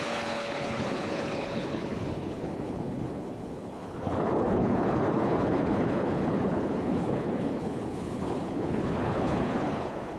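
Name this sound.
surf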